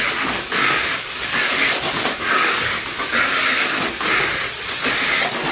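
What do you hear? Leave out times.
Tamiya Mini 4WD PRO Chevalier running laps on a plastic Mini 4WD track.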